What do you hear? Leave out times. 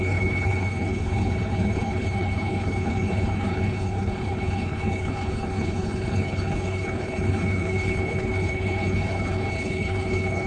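Helicopter in flight heard from inside the cabin: a steady low drone with several constant high-pitched whining tones over it, unchanging throughout.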